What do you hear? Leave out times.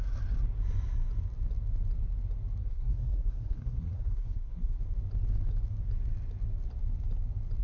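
Steady low rumble of a car driving at speed, its engine and tyre noise heard from inside the cabin through a dashcam's microphone, with the echo of a road tunnel.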